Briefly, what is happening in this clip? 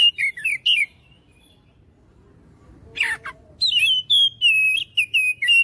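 Oriental magpie-robin (kacer) singing in loud bouts of rapid, varied whistled notes that slide up and down.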